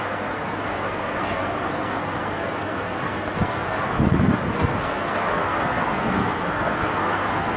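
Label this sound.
wind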